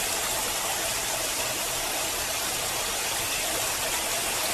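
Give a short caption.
Water falling in a thin sheet down a rock face: a steady, even rush of running water.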